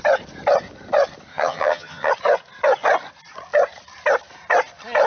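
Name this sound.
dog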